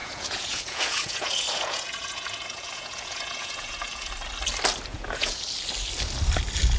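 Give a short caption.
Water from a garden hose pouring into a plant container, a faint steady splashing.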